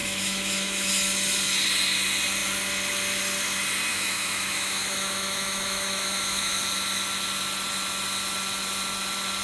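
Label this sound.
RC helicopter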